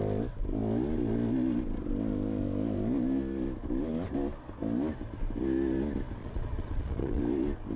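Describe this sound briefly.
KTM 300XC dirt bike's single-cylinder two-stroke engine revving up and down over and over as the throttle is worked on and off, with brief drops in between.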